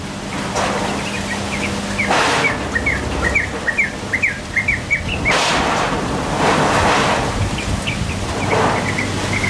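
Young yellow-vented bulbul (trucukan) still learning to sing: a quick run of short, rising chirps for several seconds, then a softer, sparser run near the end. A few short rushes of broad noise sound in the background.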